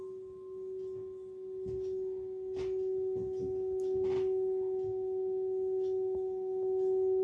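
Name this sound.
singing bowl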